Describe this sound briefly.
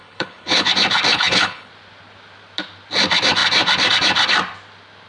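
Metal file crowning an acoustic guitar's metal fret, scraping quickly back and forth through a steel fret protector.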